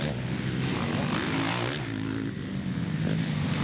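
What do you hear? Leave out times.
Several motocross bikes racing one after another on a dirt track, engines revving up and down continuously with overlapping rises and falls in pitch as riders accelerate and shift.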